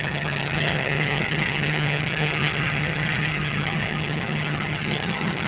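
A passenger train's diesel engine running steadily, a low rumble under the hubbub of a crowd of voices.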